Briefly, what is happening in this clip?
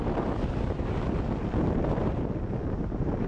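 Wind buffeting the microphone of a camera on a moving vehicle: a loud, steady rushing with most of its weight in the low end.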